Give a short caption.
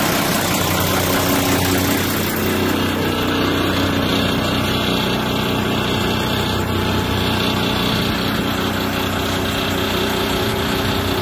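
Mitsubishi Fuso Fighter dump truck's 6D17 straight-six diesel engine idling steadily.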